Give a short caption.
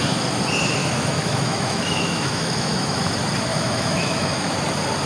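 A steady, high-pitched chorus of insects such as crickets.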